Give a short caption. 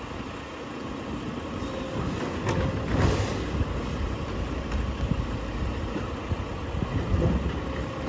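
Mack LR garbage truck with a Labrie Automizer automated side-loader at work: the diesel engine runs steadily.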